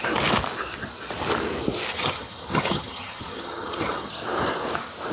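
Footsteps on a rocky dirt trail, about two steps a second, over a steady high hiss.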